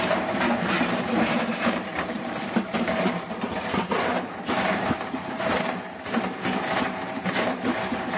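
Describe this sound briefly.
Cumberland 20 hp plastic granulator running, its bearings newly replaced and its blades freshly sharpened.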